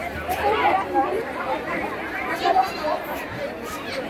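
Several people talking at once, voices chattering and overlapping.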